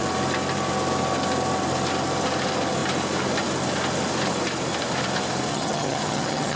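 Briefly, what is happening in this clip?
Minneapolis-Moline corn sheller running steadily, belt-driven by an Allis-Chalmers WD45 tractor. It makes a continuous mechanical din of shelling rolls and blower fan, with ears and cobs rattling through, over the tractor engine working under load.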